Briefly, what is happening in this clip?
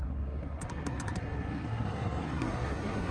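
Climate-control push buttons clicking as they are pressed, over a steady low hum.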